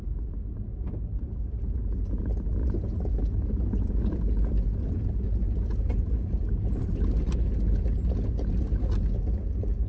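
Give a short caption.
Steady low rumble of a car driving, with scattered small knocks and rattles.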